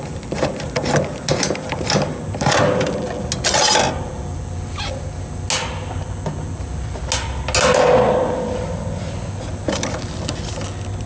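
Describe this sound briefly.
Metal clinks and rattles from a nut driver and a sheet-metal capacitor bracket as an air-conditioner condenser's dual run capacitor is worked loose from its strap. The clicks come irregularly.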